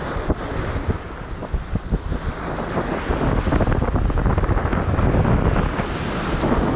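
Strong wind buffeting the microphone over sea waves breaking and splashing against the shore rocks, growing louder about halfway through.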